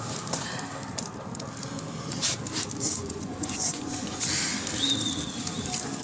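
Irregular crackling pops from a wood fire burning in a clay stove under an iron karahi of heating oil, over a low murmur, with a brief high chirp about four and a half seconds in.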